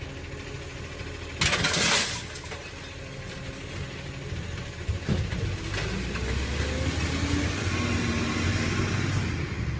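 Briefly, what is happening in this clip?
Side-loader recycling truck running, its engine note rising and falling as the lifting arm works bins.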